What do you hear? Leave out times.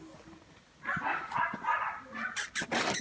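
Pug puppy making short yips in several brief bursts.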